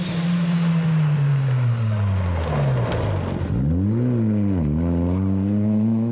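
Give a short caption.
Rally car engine on a gravel stage, high in the revs.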